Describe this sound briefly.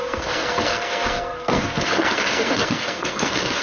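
Rummaging through cardboard boxes: rustling and clattering of objects.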